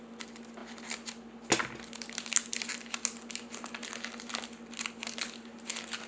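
Foil wrapper of a Panini Prizm trading-card pack crinkling and crackling as it is handled and pulled open, with a sharper snap about two seconds in.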